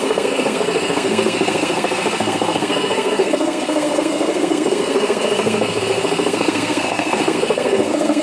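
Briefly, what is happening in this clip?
Cordless drill spinning a wooden rolling pin wrapped in 80-grit sandpaper as a makeshift drum sander, grinding across a board.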